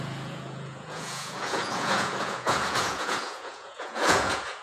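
Rough, irregular scraping and knocking from handling the opened plastic base of a mixer grinder while the motor's body nuts are tightened. It comes in uneven strokes, loudest near the end, and a low hum fades out in the first second.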